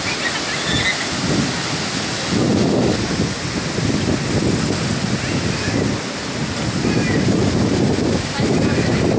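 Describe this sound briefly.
Steady, even rush of ocean surf breaking on a sandy beach.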